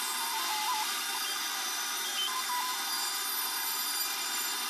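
CNC router spindle running and its end mill cutting a folding-knife handle scale, with a vacuum nozzle sucking up the chips beside the cutter. A steady machine noise with a whine that steps between pitches every so often as the cutter moves.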